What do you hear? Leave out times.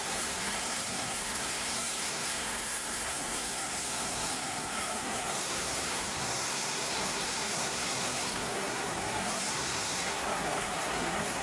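Taiga OS-1 log-rounding machine running: its electric motors and milling cutter head give a steady, loud mechanical whir.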